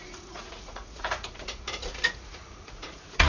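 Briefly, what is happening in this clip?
Footsteps of someone walking while carrying a camera: a run of irregular knocks and clicks.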